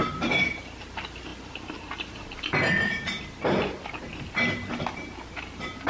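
Close-miked chewing of a crispy, cheese-crusted birria quesadilla: irregular wet mouth clicks and crunches, the loudest about three and a half seconds in and near the end.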